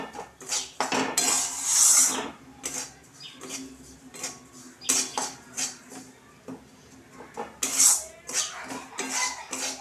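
Metal spatula scraping and knocking against a steel kadai while stirring a dry, crumbly lentil dhoka mix frying in a little oil, in irregular strokes, some louder and harsher than others.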